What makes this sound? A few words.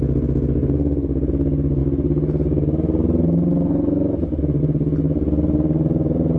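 motorcycle engine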